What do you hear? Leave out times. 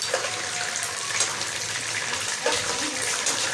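Chicken pieces frying in hot oil in a wok, a steady sizzle, broken by scattered clicks and scrapes of a slotted spatula against the pan as the pieces are scooped out.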